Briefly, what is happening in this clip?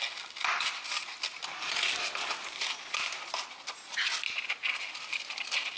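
African grey parrot chewing and tearing at a hanging cardboard and palm-leaf foraging toy.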